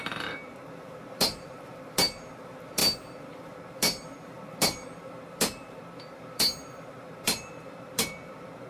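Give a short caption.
Hand hammer striking red-hot steel on an anvil, each blow ringing.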